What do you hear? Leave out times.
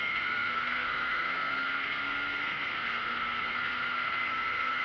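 Yamaha XJR motorcycle's inline-four engine running at road speed over a steady rushing noise.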